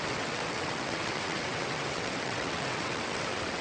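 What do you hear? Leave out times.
Steady rush of water from a spa pool's cascade fountain pouring into the pool, with the pool's churning water.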